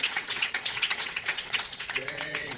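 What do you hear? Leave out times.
Congregation clapping: a dense patter of many hand claps.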